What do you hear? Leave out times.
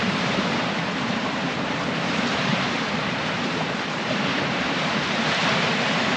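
Small waves breaking and washing over a shingle beach, with wind buffeting the microphone.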